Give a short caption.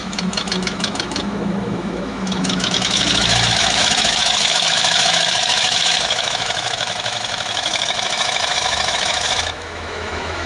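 Butterfly sewing machine stitching through folded fabric: a few slower stitches, a short pause.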